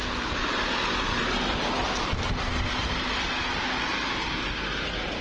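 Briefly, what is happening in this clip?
Wind rushing over the microphone of a moving bicycle, with a car going past on the road.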